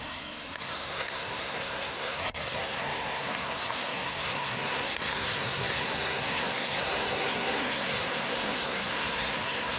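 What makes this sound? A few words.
car door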